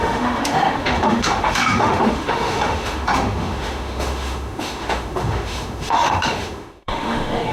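Metal spoon clinking and scraping against a steel pot and a ceramic plate while gravy is ladled out, a series of irregular clinks with one louder knock near the end. The sound cuts off suddenly shortly before the end.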